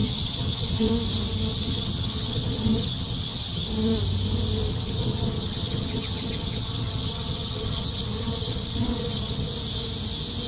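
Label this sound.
insect buzz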